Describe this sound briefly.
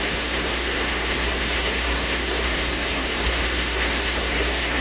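Meat sizzling steadily on a tabletop electric grill plate.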